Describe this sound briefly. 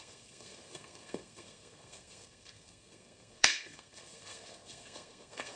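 Hands working the padded liner back into a motorcycle helmet: light rustling and scattered small clicks.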